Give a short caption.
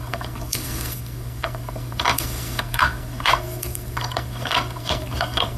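Plastic clicks and taps of a Futaba key switch being pressed and worked into its mounting in a Commodore PET keyboard. The clicks come irregularly.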